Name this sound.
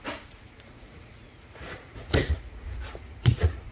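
foil wrapper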